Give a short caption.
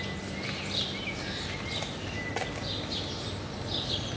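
Small birds chirping and singing in short, high, repeated calls.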